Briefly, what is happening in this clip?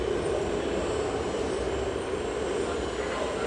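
Radio-controlled model vehicle running: a steady hum with faint thin high whines above it.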